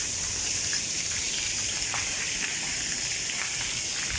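Overhead water sprinklers spraying over dairy cows: a steady high hiss of spray with a few faint drips and splashes.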